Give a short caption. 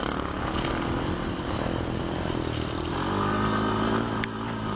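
Sport quad engine running at speed across sand.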